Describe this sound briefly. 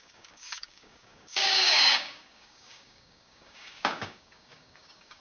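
Cordless drill working on a sheet-metal bench top.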